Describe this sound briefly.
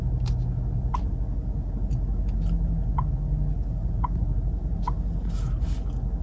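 Light clicks of switches and buttons in a car's cabin.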